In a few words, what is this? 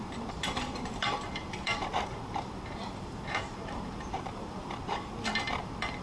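metal bracket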